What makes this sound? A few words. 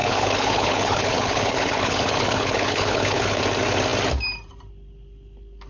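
money counting machine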